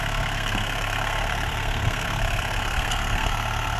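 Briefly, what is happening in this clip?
Kubota M108S tractor's diesel engine running steadily at low revs.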